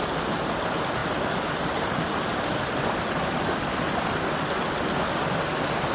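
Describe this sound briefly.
Small rocky brook rushing over stones and a low cascade: a steady, even rush of running water.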